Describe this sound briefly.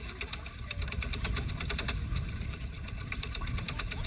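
Wind rumbling on an action camera's microphone aboard a paddle boat, with a dense run of small clicks over the rumble.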